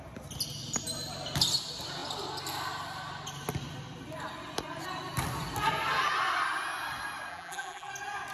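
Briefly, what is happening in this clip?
Volleyball rally on an indoor court: a series of sharp smacks as the ball is served, passed, set and hit, echoing in the hall.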